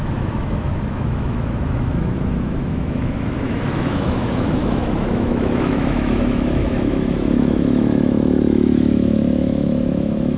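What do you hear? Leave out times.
Motor vehicle engine running at road speed, with wind rush.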